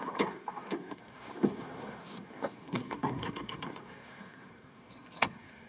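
Clicks, knocks and rustling as a Suzuki Samurai's driver's door is opened and someone climbs into the seat. The loudest click comes at the start, and another sharp click about five seconds in; no engine is running yet.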